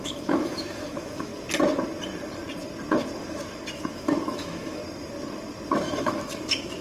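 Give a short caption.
Tennis rally on a hard court.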